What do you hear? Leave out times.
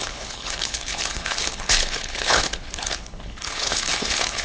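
Foil trading-card pack wrappers being torn open and crinkled by hand, with frequent sharp rips.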